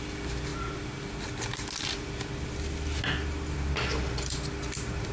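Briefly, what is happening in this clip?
Wooden coloured pencils being handled and set down on the work surface: a series of light, sharp clicks.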